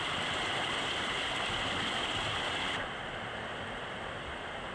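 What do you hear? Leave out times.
Steady rush of whitewater in a river rapid.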